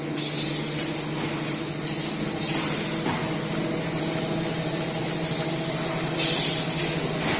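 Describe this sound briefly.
LJT 4D250HLC spiral paper core making machine running.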